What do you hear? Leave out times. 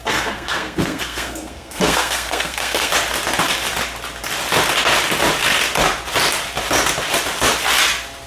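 Cardboard box and its packing being handled and pulled apart.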